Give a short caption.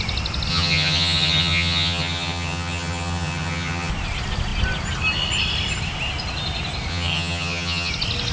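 Songbirds singing and calling around a pond, with several fast high trills and scattered chirps, over a steady low rumble.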